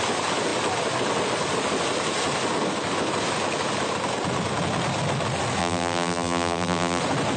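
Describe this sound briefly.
Batteria alla Bolognese: chains of ground firecrackers going off in a dense, continuous volley of bangs, too fast to count.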